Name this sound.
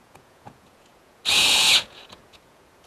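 electric screwdriver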